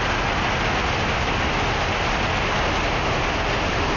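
Cessna 172B's piston engine and propeller droning steadily in flight, mixed with airflow noise, at an even level throughout.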